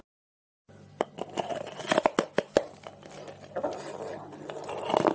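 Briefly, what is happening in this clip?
Close-miked biting and chewing of hard ice moulded like an ear of corn: a fast, uneven run of sharp crunches and cracks.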